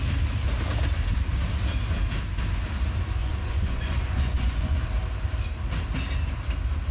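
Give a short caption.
Loaded ballast train of hopper cars rolling on the rails: a steady low rumble with irregular clicks of wheels passing over rail joints.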